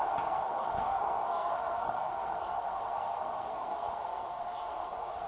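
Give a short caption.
Electric motor and gearbox of an RC scale Toyota pickup crawler whining steadily under the load of towing another RC truck, fading slowly as it drives away. Faint short high chirps sound now and then in the background.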